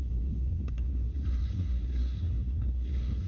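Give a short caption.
Fireworks display: a steady deep rumble.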